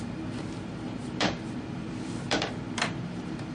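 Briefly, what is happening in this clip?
Clips of a Dell XPS 13 laptop's bottom cover snapping into place as the cover is pressed back on: a string of sharp, irregular clicks, about eight in all.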